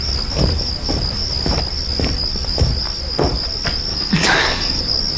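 Crickets trilling in one continuous high, pulsing note, the night ambience of the scene. A few soft knocks sound over it, one a little sharper just past halfway.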